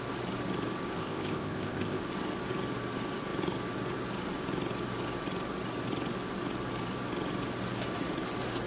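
Long-haired cat purring steadily in a regular, rhythmic pulse, close to the microphone.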